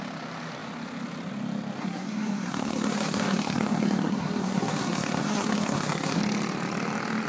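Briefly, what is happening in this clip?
Briggs & Stratton 206 racing karts passing at speed, their single-cylinder four-stroke engines buzzing as a pack.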